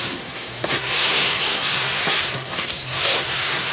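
A large cardboard product box being slid out of a snug outer cardboard shipping carton: a continuous scraping rub of cardboard against cardboard.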